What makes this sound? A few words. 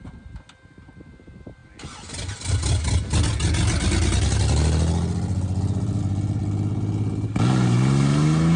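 truck engine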